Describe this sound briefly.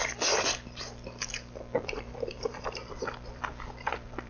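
Biting into and chewing a slice of pepperoni pizza close to the microphone, with irregular crunches from its crisp, charred crust.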